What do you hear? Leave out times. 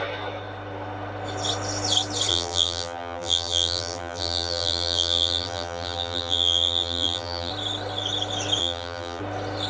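Metal lathe running with a steady motor hum while the turning tool takes a light finishing cut along a brass bar.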